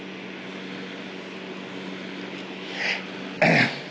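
A man gives one short throat-clearing cough near the end, just after a faint breath, over a steady low background hum.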